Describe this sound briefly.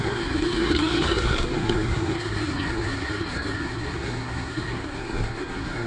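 Motorcycle engine running at cruising speed, with wind and road noise over the microphone.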